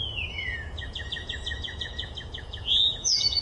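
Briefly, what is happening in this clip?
Chorus of songbirds.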